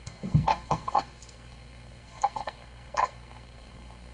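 Clicks and knocks of a circuit-board adapter being handled and pressed into a VVDI Prog programmer's socket: a quick cluster of clicks about half a second to a second in, then two more short clicks near two and a half and three seconds.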